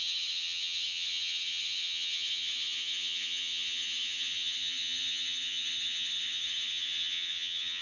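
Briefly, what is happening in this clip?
Sound decoder in an HOm model of the RhB Tm 2/2 diesel tractor playing its diesel engine sound through a tiny speaker: a steady, thin, rattling engine sound with no bass while the model drives off.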